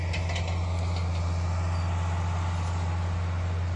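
Bulldozer's diesel engine running at a steady, loud drone.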